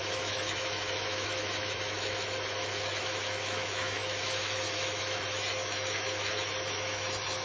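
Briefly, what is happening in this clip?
High-velocity pet grooming dryer running steadily with a constant whine, blasting air through its hose and nozzle to blow out a Bernese mountain dog's thick coat.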